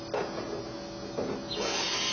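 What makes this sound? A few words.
drill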